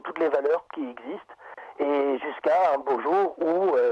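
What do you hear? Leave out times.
Only speech: a man talking on radio.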